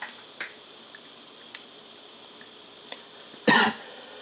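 A person coughing once, loud and short, a little over three and a half seconds in. Before it, a few faint ticks over a low steady background.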